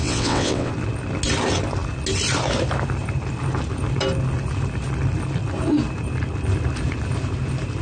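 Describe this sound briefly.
Metal spatula scraping and clinking against an aluminium kadai as a pumpkin, potato and spinach curry is stirred.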